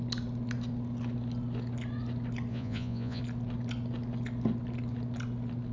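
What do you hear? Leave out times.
A person chewing a mouthful of red snapper and sautéed cabbage: soft, wet mouth clicks scattered irregularly throughout, over a steady low hum.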